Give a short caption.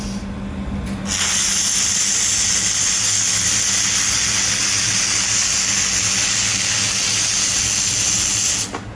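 Handheld laser welding gun with wire feed running a fillet weld on 3.5 mm mild steel.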